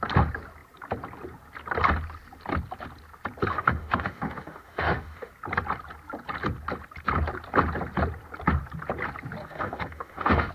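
Choppy water splashing and slapping against a kayak's hull as it moves, with a louder splash every second or two.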